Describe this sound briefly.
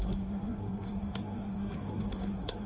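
Irregular plastic clicks and snaps as the parts of a small Transformers Core Class Noah Diaz Exo Suit action figure are moved and clipped into place by hand during transformation.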